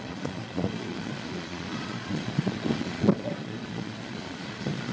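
Freight train of CSX coal hopper cars rolling past: a steady rumble of steel wheels on rail, with a few sharp clanks from the cars.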